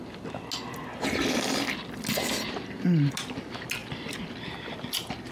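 Close-up eating sounds of seafood-boil food: wet chewing and crunching with sharp mouth clicks and smacks scattered through. A short hum of enjoyment comes about two and a half seconds in.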